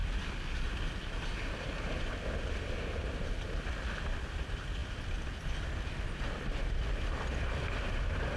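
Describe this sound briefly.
Dog sled runners sliding over snow as a dog team pulls the sled, with wind rumbling on the microphone.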